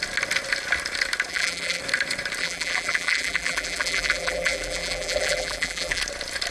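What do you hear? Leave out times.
Underwater ambience picked up by a camera in its waterproof housing: a steady, dense crackle of tiny clicks.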